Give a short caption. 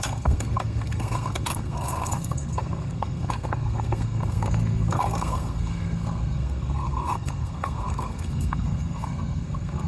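Irregular clicks, taps and light rattles of e-bike wiring being handled: bullet connectors and cable leads being fitted together under the battery mount, over a faint low steady hum.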